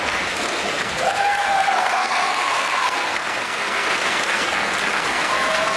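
Arena crowd applauding steadily, with a few long held pitched tones rising above the clapping.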